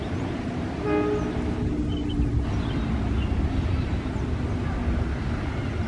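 Steady low rumble of an approaching diesel-hauled train still some way off, with a brief pitched tone about a second in.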